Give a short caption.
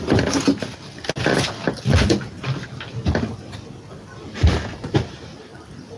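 Irregular knocks and thumps of things being moved about in a small room, about a dozen scattered hits with quiet between.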